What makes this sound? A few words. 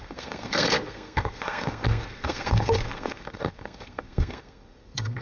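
hammer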